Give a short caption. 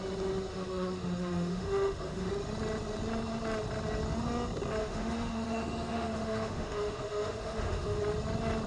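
Off-road Segway's electric drive motors and gearboxes whining as it rolls along a rough dirt track, the whine rising and falling slightly with speed over a low rumble from the ground.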